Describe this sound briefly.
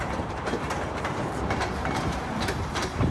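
Freight train of propane tank cars rolling past: steel wheels clicking unevenly over the rail joints above a steady low rumble.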